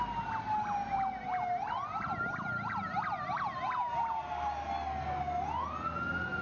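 Sirens of fire apparatus, more than one sounding together: slow wails rising and falling in pitch, with a fast yelp pattern over them about one and a half to three and a half seconds in.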